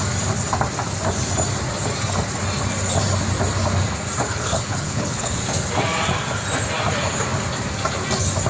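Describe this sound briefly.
Escalator running: a steady low hum under a continuous dense rattling clatter, from an escalator whose handrail chain is broken.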